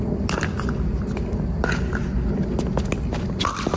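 Pickleball paddles striking the plastic ball in a doubles rally: a handful of sharp, hollow pocks a second or so apart, the loudest and nearest about three and a half seconds in.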